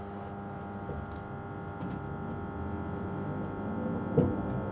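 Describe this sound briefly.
Electric multiple-unit train pulling away from a station, heard from inside the carriage: a steady hum of motor tones that grows louder.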